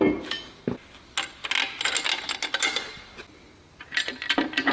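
Metal engine parts clinking and knocking against an aluminium engine block as they are handled and set in place: a string of sharp clicks and taps at uneven intervals, with a short pause about three seconds in.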